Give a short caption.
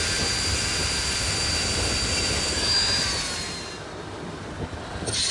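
Electric grinder with an abrasive wheel grinding down built-up weld metal on a cast iron tractor transmission housing: a steady high motor whine over the rasp of the wheel on the metal.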